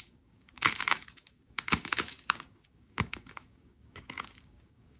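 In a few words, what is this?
slime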